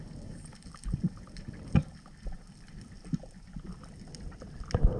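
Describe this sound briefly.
Muffled underwater noise picked up by a camera in the water during a spearfishing dive.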